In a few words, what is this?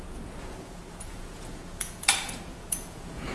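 pastry wheel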